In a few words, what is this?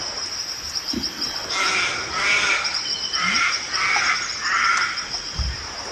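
insects and birds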